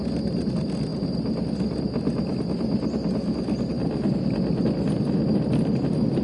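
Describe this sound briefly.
Luge cart's wheels rolling steadily over the track, a continuous loud rumble.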